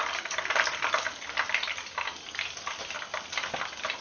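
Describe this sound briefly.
Hot oil sizzling and crackling around masala-coated chicken wings frying in a pan.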